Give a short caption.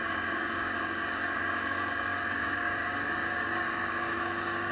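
Motorcycle engine running at a steady speed while riding on a wet road.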